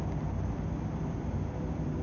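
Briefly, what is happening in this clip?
A steady low rumble.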